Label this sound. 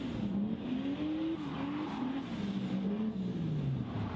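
drift car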